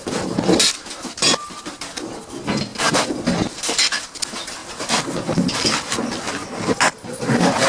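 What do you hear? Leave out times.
Electric hand planer shaving a wooden mast, its motor pitch dipping and recovering again and again as it bites into the wood on each push.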